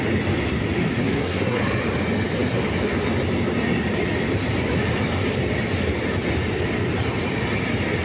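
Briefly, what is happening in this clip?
Container wagons of a long intermodal freight train rolling past close by: steady, loud wheel-on-rail noise with a faint high ringing.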